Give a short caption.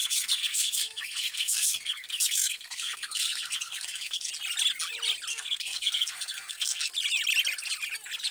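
Budgerigars chirping and chattering continuously.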